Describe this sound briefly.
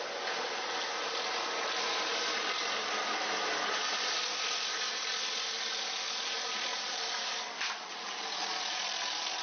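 Engine-driven pressure washer running steadily while a rotary surface cleaner sprays the brick pavers, the engine's pitch wavering slightly.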